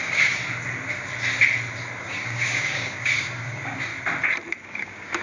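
Quail curry gravy bubbling and sizzling in a large aluminium pot on the heat, an uneven hiss with small pops over a steady low hum.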